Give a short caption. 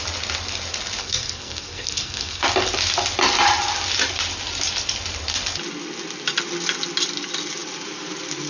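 Masala-marinated chicken pieces sizzling as they fry in hot oil in a nonstick frying pan, with a slotted spoon knocking and stirring in the pan.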